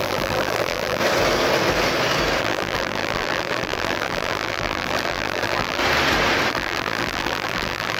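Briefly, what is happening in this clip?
O gauge model train rolling along three-rail track: a steady rushing rumble of metal wheels on the rails.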